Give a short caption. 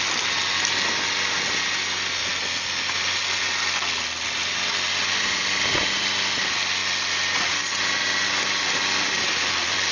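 Diesel engine of a Caterpillar track loader running steadily under work.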